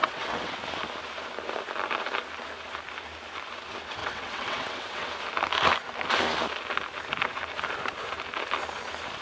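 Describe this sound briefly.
Bicycle rolling over a snow-covered dirt track: the tyres crunch and crackle steadily through the snow, with a few sharp knocks from the bike over bumps.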